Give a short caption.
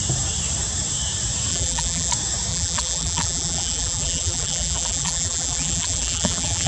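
Steady, high-pitched chorus of insects buzzing, with a few faint clicks.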